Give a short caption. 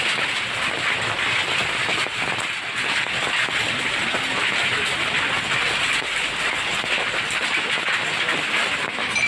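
Heavy rain mixed with small hailstones falling on the ground, a dense steady hiss full of fine ticks.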